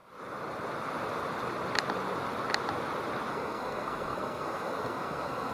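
Steady rush of flowing river water, fading in at the start, with two short sharp ticks about one and a half and two and a half seconds in.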